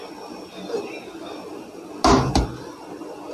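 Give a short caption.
Eggs being cracked into a glass bowl: a few sharp knocks of shell.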